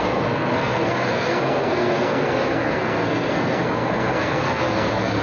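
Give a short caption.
Several dirt late model race cars' V8 engines running hard at racing speed: a loud, steady mix of engine notes whose pitch wavers up and down as the cars go through the turns.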